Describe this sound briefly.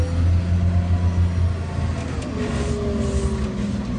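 Diesel engine of a Caterpillar dump truck running under load, heard from inside the cab.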